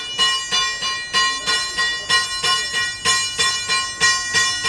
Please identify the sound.
Sound effects > Objects / House appliances
Artisan hammers Bronze, Marrakesh, Morocco. Recorded with a phone.